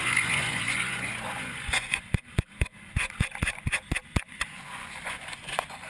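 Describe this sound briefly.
A KTM SX350F's single-cylinder four-stroke engine revving hard, its pitch rising and falling.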